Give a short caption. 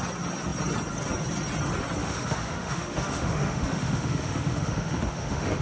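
Sikorsky S-64 Skycrane heavy-lift helicopter hovering with a load: steady, loud rotor and turbine noise.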